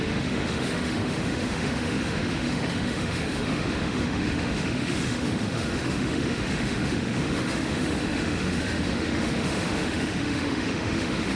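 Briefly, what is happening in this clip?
Freight train of covered hoppers and tank cars rolling steadily through a grade crossing: a continuous rumble of steel wheels on the rails, with scattered clicks as the wheels pass over joints.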